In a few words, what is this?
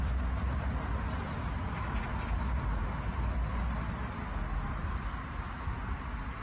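insects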